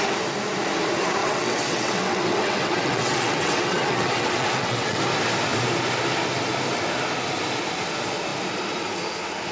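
Sanyo Electric Railway 6000 series electric train passing and pulling away. Its wheels clack over the rail joints in the first half-second, then a steady rumble slowly fades as the train recedes.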